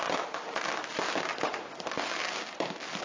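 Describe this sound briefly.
Aerial fireworks display: a dense, irregular string of bangs and crackling from bursting shells.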